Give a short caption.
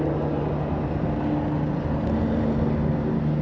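Helicopter flying overhead: a steady rotor and engine hum that swells and fades slowly.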